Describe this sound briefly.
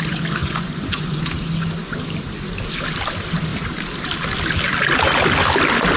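Canoe paddling on a lake.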